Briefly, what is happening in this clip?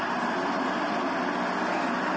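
LongKing wheel loader's diesel engine running steadily while its bucket pushes and scoops soil.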